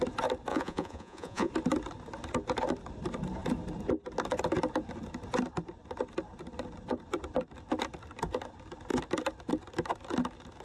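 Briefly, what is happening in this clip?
Floodwater splashing and gurgling as it drains through a street storm drain grate partly clogged with leaves and plastic, a dense patter of small splashes.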